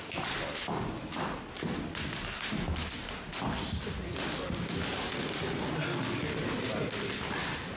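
Indistinct chatter of people in a room, with scattered knocks and thumps throughout.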